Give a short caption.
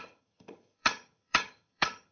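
Hand hammer striking a hot Atlantic 33 (Flutagon) steel bar on an anvil, drawing a light taper on the struck end of a chisel.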